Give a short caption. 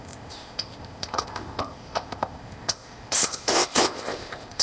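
Pneumatic (air-powered) wrench rattling in a series of short bursts as it loosens the bolts on a steel hose-reel bracket.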